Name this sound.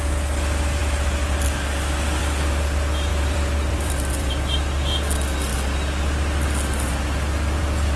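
traffic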